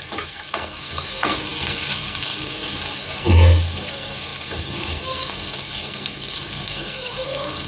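Cumin seeds, asafoetida and ginger-garlic paste sizzling in hot oil in an aluminium kadhai, stirred with a metal slotted spatula that clicks and scrapes against the pan. One louder dull knock comes a little past three seconds in.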